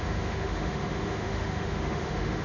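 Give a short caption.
Steady low mechanical hum with a hiss over it, like a boat engine idling.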